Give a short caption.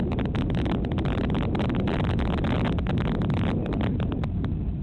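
Loud, harsh static-like rush from a helmet-mounted camera's microphone while cycling: wind buffeting the mic, full of short crackles and rattles as the bike rolls along.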